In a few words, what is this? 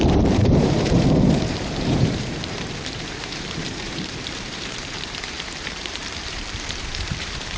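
thunder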